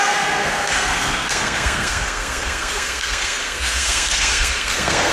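Ice hockey play at close range: skates scraping the ice and a few sharp knocks of stick and puck, over a steady low rumble of wind and movement on the helmet camera's microphone.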